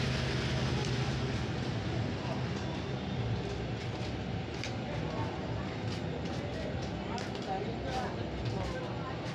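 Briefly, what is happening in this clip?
Background voices too indistinct to make out and street traffic.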